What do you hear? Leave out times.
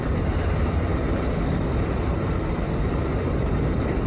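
Steady rumble and rail noise inside a passenger train coach running at speed.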